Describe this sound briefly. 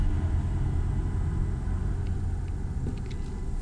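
Footsteps and debris crunching on fire-damaged floors and stairs over the low rumble of camera handling.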